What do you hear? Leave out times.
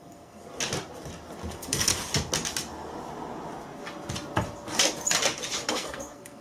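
Bursts of clicking and knocking on a wooden floor as a Bernese mountain dog moves about on its claws and a toddler pushes a floor wiper mop, coming in several clusters with quieter gaps between.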